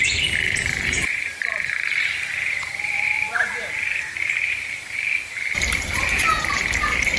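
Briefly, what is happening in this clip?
A steady, rapidly pulsing high chirping from an outdoor chorus of small animals, with a few faint knocks and clatters.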